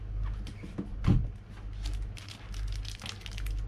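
Small handling noises: rustling and crinkling with scattered light clicks, and one sharp knock about a second in.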